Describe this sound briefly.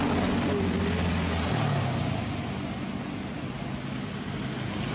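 Steady rushing noise with a low motor hum whose pitch shifts a few times, like a motor vehicle engine running.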